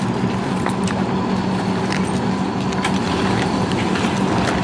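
Steady electric hum from a Chichibu Railway 1000 series electric train standing at the platform, with scattered small clicks and knocks.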